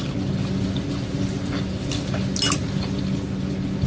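Blue plastic chopsticks clicking against a ceramic noodle bowl, one sharp click a little past halfway and a fainter one near the start, over a steady low hum.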